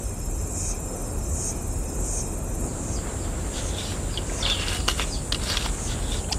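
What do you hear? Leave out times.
Steady high trilling of insects.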